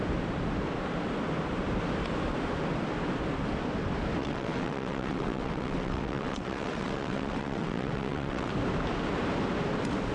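Steady rushing of a river waterfall, an even wash of falling water with a few faint ticks over it; it cuts off abruptly near the end.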